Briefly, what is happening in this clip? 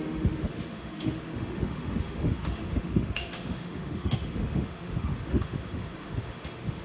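Metal spoon and fork clinking and scraping against a ceramic plate while eating fried eggs and rice.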